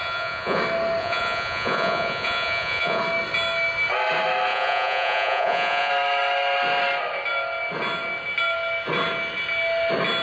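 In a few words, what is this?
model train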